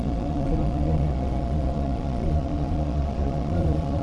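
Steady low rumble of a vehicle driving along a road, with a constant steady tone running over it.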